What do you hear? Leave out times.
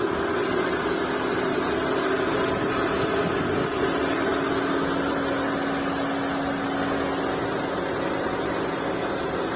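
Skoda Fabia 1.2 petrol engine idling with a steady whine from its ribbed drive belt and belt tensioner pulley, the noise of a worn tensioner bearing.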